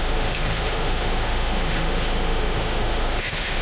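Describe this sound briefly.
Kverneland mounted plough being drawn through stony ground behind a steadily running tractor engine.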